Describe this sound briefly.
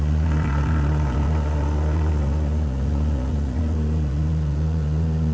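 Piston engine and propeller of a high-wing single-engine light aircraft, heard from inside the cabin.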